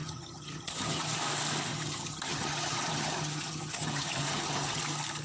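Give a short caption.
People splashing and thrashing in shallow muddy canal water while grabbing for fish by hand.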